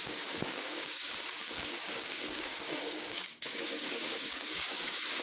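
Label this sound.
air blow gun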